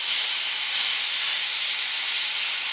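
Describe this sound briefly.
Gravity-feed air blast gun media blasting a steel chassis frame: a steady hiss of compressed air and abrasive grit striking the bare metal.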